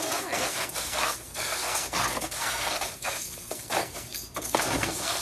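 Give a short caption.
Garden hose water pouring into a plastic wading pool, a steady splashing hiss broken by irregular splashes as a dog drinks from the pool and bites at the stream.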